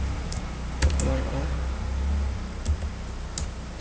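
Typing on a computer keyboard: about five separate keystrokes, unevenly spaced, over a low steady hum.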